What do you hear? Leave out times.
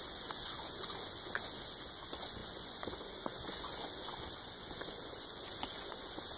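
Goat browsing on a barberry bush: scattered clicks and rustles of leaves and twigs being pulled and chewed, over a steady high-pitched insect chorus.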